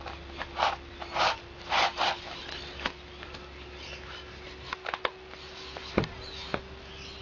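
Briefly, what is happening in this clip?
Wipes pulled from a plastic tub.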